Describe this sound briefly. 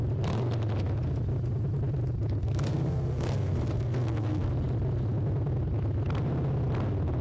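2007 Harley-Davidson Night Train's V-twin running loud and steady through Vance & Hines Big Radius pipes with the baffles removed: an open, deep exhaust growl.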